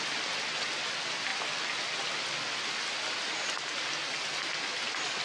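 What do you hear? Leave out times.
Steady rain falling on forest foliage, an even hiss with a few sharp ticks here and there.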